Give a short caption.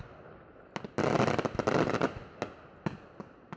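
Daylight aerial fireworks display.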